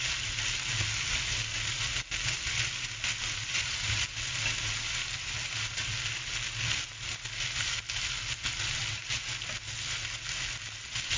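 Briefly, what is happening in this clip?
Onion, carrot and wood ear mushroom sizzling as they are lightly stir-fried in a pan, with the short clicks of stirring.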